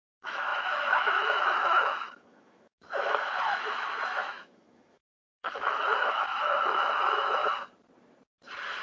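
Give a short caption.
A man taking deep, noisy breaths through a wide-open mouth in a postural breathing exercise.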